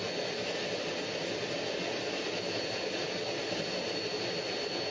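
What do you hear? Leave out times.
MiG-15 jet fighter in flight heard from inside the cockpit: steady jet engine noise with a constant high whine over it.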